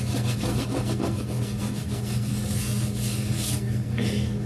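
Steady low hum with scattered rubbing and scraping sounds: several in the first second or so and a few more about three to four seconds in.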